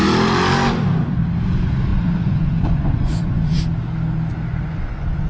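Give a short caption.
Street noise heard from a moving Segway Mini.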